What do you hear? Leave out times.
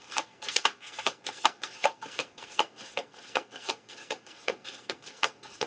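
Tarot cards being shuffled by hand.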